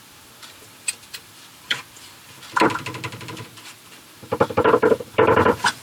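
A plastic candy mold filled with freshly poured casting mix, shaken and rattled on a wooden tabletop to level the pour and bring up trapped air bubbles: a couple of faint clicks, a short rattle about halfway, then two quicker rattling bursts near the end.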